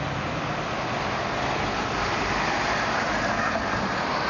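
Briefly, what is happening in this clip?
Road traffic with heavy lorries: diesel trucks and cars driving past, engines and tyre noise blending into one steady noise.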